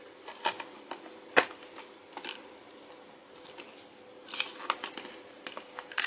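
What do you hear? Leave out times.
A plastic Blu-ray case handled and opened in the hands: scattered clicks, taps and rustles of the plastic shell.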